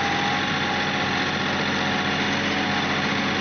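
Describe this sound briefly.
KIOTI CK3510 compact tractor's three-cylinder diesel engine running at a steady, unchanging speed while the tractor is driven.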